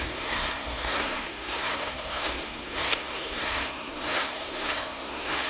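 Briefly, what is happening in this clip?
Handheld string trimmer whirring as its head sweeps back and forth through grass. The motor's pitch dips and recovers over and over as the line meets the grass.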